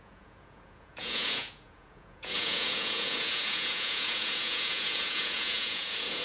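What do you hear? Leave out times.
Jet of steam hissing from the wand of a 6-bar Eumax SJ6-4LG steam cleaner, switched on and off with the foot pedal.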